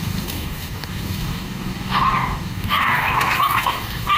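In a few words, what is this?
dog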